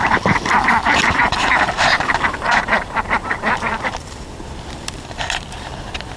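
Domestic ducks quacking and chattering in quick, soft calls that stop about three and a half seconds in. One sharp click follows near the end.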